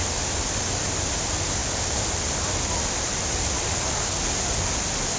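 Steady rush of splashing fountain water.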